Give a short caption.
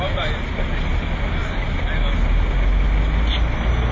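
Loud, steady road-traffic rumble with the indistinct chatter of a group of people.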